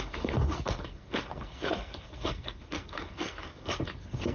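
Close-miked chewing of a mouthful of tuna pasta salad: soft, irregular wet clicks and crunches, several a second.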